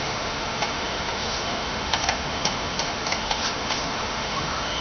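Metal knife tapping and scraping against a tin lid, a quick run of light clicks about two seconds in, as melted lip balm is scraped off the lid into a small container.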